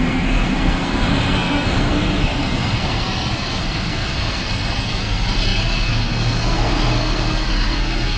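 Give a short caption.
Car road and engine noise from inside a moving car: a steady low rumble.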